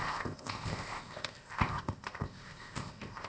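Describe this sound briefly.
Silicone spatula stirring grated raw potato in egg-and-flour batter in a plastic bowl: faint, irregular wet crunching strokes.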